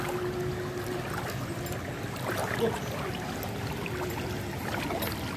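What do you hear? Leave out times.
Brown floodwater rushing and flowing steadily through a flooded street, an even wash of water noise. A faint hum underneath steps up and down in pitch a few times.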